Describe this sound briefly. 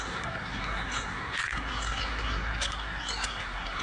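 Small birds chirping in the trees, with many short, high calls repeating throughout.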